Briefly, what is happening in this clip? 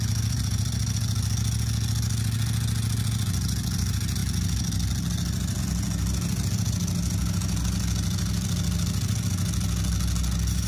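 Ducati Streetfighter V4 SP's 1103 cc V4 engine idling steadily just after start-up, its exhaust note mixed with the rattle of its aftermarket STM dry clutch.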